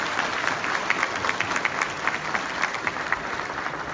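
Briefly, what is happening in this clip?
Audience applauding.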